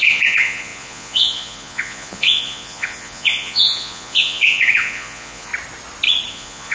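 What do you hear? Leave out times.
Several wild birds chirping and calling in quick series of short high notes, some sliding downward, over a faint steady outdoor hiss.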